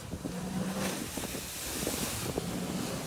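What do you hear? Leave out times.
Wind buffeting the microphone and choppy lake water slapping against the craft, with the engine of a Sea-Doo GTX 300 Limited personal watercraft faintly heard as it runs past.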